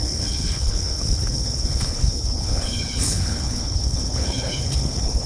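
A steady chorus of insects, heard as two continuous high-pitched buzzing tones, over a low rumble of handling noise and a few faint ticks.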